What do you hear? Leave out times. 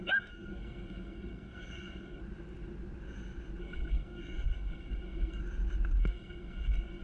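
Wind buffeting the microphone and the bike's tyres rolling along a gravel-and-asphalt forest path in a steady rumble.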